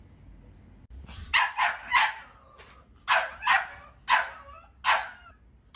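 English bulldog puppy barking in short, sharp yaps, about eight of them, starting almost one and a half seconds in. It is shut in its wire crate, left alone.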